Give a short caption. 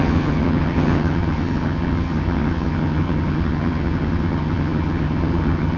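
Tokyo Metro 7000 series subway car running between stations, heard from inside the car: a steady rumble of wheels on rail with a low hum from the running gear.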